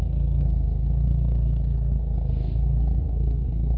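1954 Dodge M37 Power Wagon's flathead inline-six engine idling, a steady low running sound that holds even throughout.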